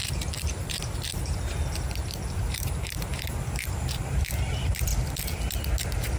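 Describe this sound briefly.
Hand scrubbing of a small stone grave marker with a brush.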